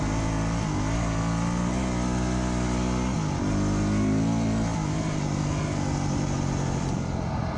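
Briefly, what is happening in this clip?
Dirt bike engine running under way, its pitch rising and falling as the rider works the throttle and gears.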